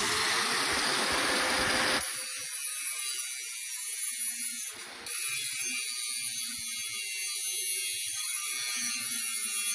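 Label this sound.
angle grinder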